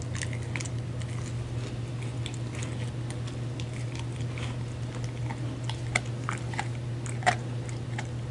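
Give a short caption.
A dog chewing a Purina Busy Chewnola treat.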